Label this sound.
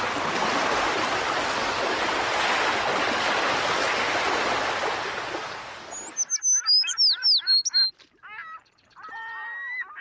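birds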